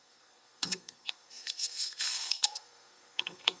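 Handheld desoldering iron sucking molten solder from a circuit board's through holes: a few clicks, a short hiss of suction about two seconds in, then a sharp click and several lighter clicks.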